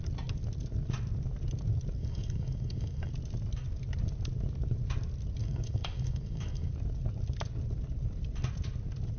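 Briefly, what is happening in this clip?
Wood fire burning in a fireplace, crackling with scattered, irregular sharp pops over a steady low rumble.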